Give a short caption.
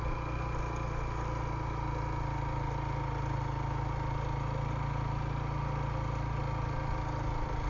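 Motorcycle engine running at a steady, low speed while riding, heard from on the bike, with a steady whine above it.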